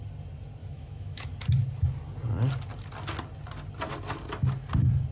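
Handling noise from a Parkside 4 V cordless hot glue gun: irregular clicks and knocks of its plastic body being turned in the hands and set down on a desk mat. The loudest knock comes about one and a half seconds in, followed by further bunches of clicks.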